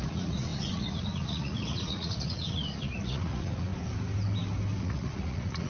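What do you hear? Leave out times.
A steady low mechanical hum.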